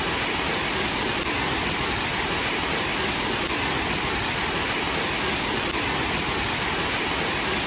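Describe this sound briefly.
Water cascading down tiers of concrete steps into a sunken pool, a steady dense rushing roar of falling and splashing water.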